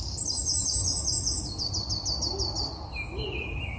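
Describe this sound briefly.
Several songbirds singing and calling together, a dense mix of high chirps and rapid trills, over a low steady rumble.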